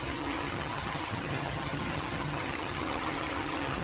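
Steady fan noise, an even hiss with a constant low hum and some uneven low rumble.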